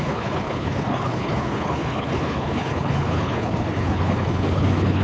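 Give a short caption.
Container reach stacker's engine running steadily as the machine drives carrying a shipping container on its boom.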